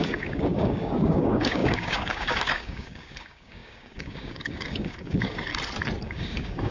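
Mountain bike riding over a rough dirt trail: tyres rumbling and the bike rattling over rocks and roots, with wind on the microphone. It goes briefly quieter about halfway.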